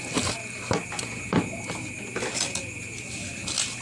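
Kitchen handling while seasoning raw pork spareribs: a few scattered sharp taps and clicks, the loudest about one and a half seconds in.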